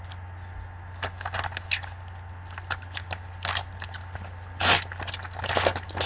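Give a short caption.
Foil trading-card pack wrapper crinkling and tearing as it is opened by hand.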